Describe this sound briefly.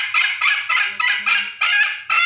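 Domestic hen giving her 'ngekek' call, the call of a hen for a rooster.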